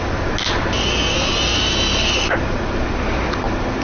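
A small electric screwdriver faintly whirring for about a second and a half as it drives a top-plate screw into a micro FPV quadcopter frame, stopping sharply with a click; a light click comes just before it.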